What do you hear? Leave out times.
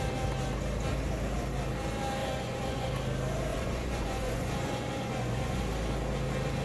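Walker riding mower's engine running steadily at a constant speed: a continuous deep hum with a few higher tones that drift slightly in pitch.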